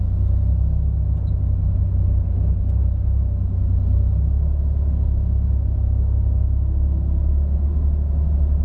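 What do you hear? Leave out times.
Porsche 911 SC's air-cooled 3.0-litre flat-six running steadily at low revs while the car rolls slowly, heard from inside the cabin as a loud, low-pitched engine sound.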